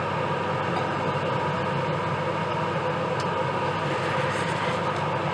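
Steady bubbling and hissing of a large octopus cooking in its own released juices in a stainless steel pot over high heat, with a few faint clicks of plastic spatulas turning it about halfway through.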